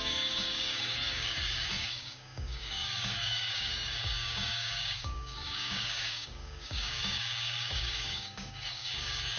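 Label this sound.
sanding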